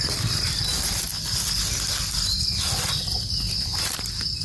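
Insects droning steadily on one high pitch, with rustling footsteps and brushing through dry forest undergrowth coming and going over it.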